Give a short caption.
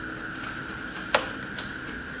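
Eating with the hands at a table: scattered light clicks and taps as paratha is torn and fingers handle plates and steel bowls.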